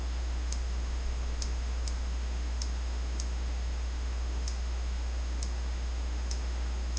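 Computer mouse clicking about a dozen times at irregular intervals, with a quick double click near the start, as the on-screen photo is zoomed and panned. A steady low hum runs underneath.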